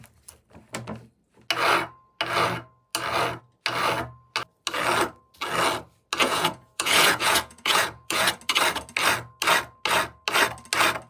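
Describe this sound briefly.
Abrasive hand strokes rubbing back and forth over the metal trowel, as in sanding or filing during its restoration. A fast, dense run of strokes comes first.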